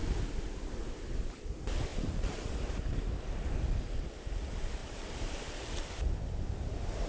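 Ocean surf washing up the beach, swelling twice, with heavy wind buffeting the microphone.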